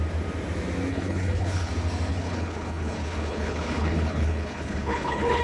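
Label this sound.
horn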